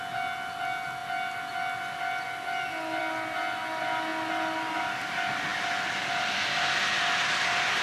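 Steady pitched warning-type tones hold throughout, and a second, lower set of tones sounds for about two seconds in the middle. From about six seconds in, the noise of a van driving on the road rises as it approaches.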